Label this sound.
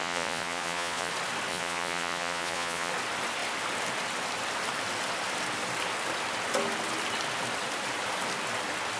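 water wheel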